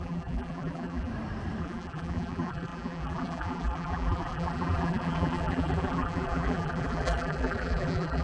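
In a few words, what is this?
road roller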